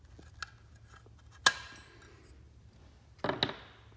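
Sharp metal clicks and knocks from a snowmobile steering post assembly being handled as its retaining clip is worked off. There is one crisp click with a short ring, then a brief clatter, then a heavier knock near the end.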